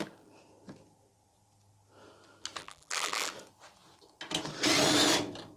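Cordless drill running in two short bursts, undoing screws from a clothes dryer's sheet-metal cabinet. The second burst is longer and louder, lasting about a second.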